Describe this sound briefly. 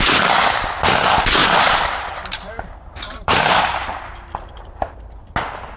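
Shotgun shots at clay targets.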